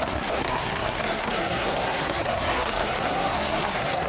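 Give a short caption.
Wind rushing over the microphone of a moving Honda Deauville NT650V motorcycle, with the bike's V-twin engine running underneath.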